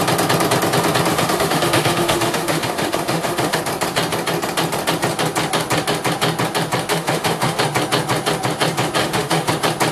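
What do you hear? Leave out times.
CNY portable computerized embroidery machine stitching, its needle going up and down in a rapid, even run of clicks while the embroidery arm moves the hoop. The machine is running normally; the repair shop found no fault in it.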